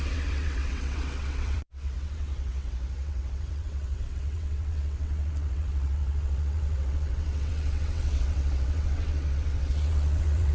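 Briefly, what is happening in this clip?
Truck engine running with road noise while driving, heard from inside the cab as a steady low rumble.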